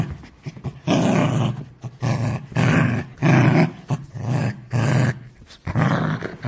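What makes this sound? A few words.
dog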